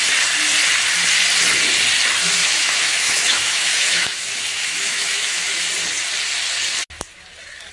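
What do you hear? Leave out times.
Sliced potatoes sizzling in hot oil in a steel wok while a metal spatula stirs them, with a few sharp knocks of the spatula against the pan.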